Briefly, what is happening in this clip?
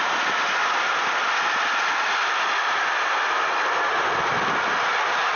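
Container freight train hauled by an electric locomotive passing close by.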